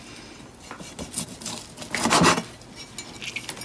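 A cleaver slicing through baked char siu pork on a bamboo cutting board: a few faint cuts, then a louder half-second slice a little past halfway, with light clicks of the blade on the board near the end.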